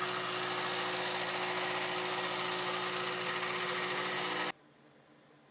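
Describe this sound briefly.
Calcomp 565 drum plotter's stepper motors buzzing steadily as they step the drum and pen carriage while the pen draws a line wireframe.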